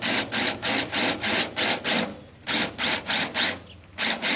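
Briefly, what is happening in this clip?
A self-sealing screw is driven with a power driver through a ribbed steel siding panel into the wooden framing.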